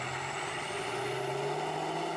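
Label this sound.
truck engine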